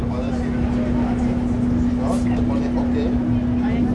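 Running noise of a Tatra T3R.PLF tram heard from inside the car: a steady low rumble with a constant electrical hum.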